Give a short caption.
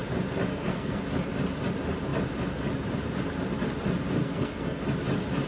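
Tracked mobile rock crusher running under load, with a steady dense rattle and crunch of rock passing through it over the drone of diesel engines.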